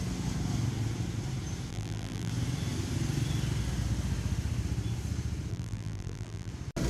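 Street traffic, mostly motorbike engines running and passing. About six and a half seconds in it changes abruptly to a louder engine rumble from riding a motor scooter in traffic.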